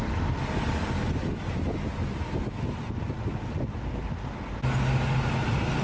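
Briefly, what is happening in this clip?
Street traffic noise with motor engines running.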